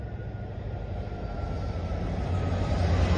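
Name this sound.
freight train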